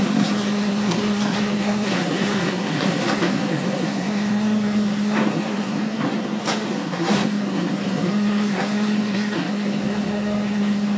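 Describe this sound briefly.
Wooden house structure being demolished: irregular sharp cracks, knocks and splintering.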